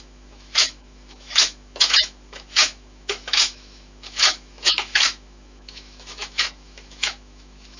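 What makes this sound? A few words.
filler spatula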